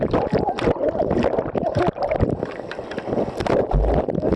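Churning surf around a camera tumbling in the water: rushing, bubbling whitewater with crackling splashes, and two low thumps near the end.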